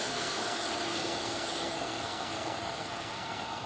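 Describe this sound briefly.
Airbus A330-200 airliner's twin jet engines on final approach to landing.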